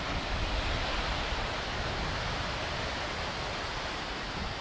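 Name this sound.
flowing water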